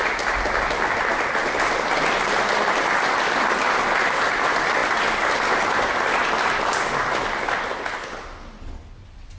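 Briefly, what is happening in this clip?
Audience applauding to welcome the singers onto the stage.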